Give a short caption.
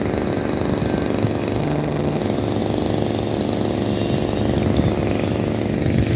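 Radio-controlled helicopter flying on its first test flight, a steady rotor-and-motor hum with a faint high whine.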